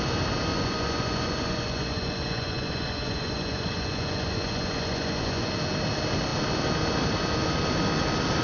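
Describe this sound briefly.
Electric motor and APC 6x4E propeller of an FPV flying wing, heard from the onboard camera: a steady whine over wind rush.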